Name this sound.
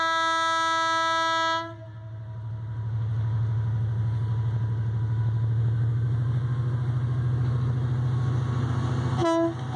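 locomotive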